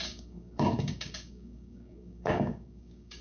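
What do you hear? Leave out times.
Sweet potatoes being peeled with a kitchen knife, in light scraping clicks.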